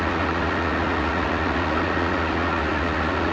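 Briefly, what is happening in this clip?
Bergepanzer 2 armoured recovery vehicle's MTU V10 multi-fuel diesel engine idling steadily, a constant low, heavy drone.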